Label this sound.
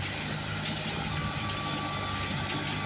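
tractor engine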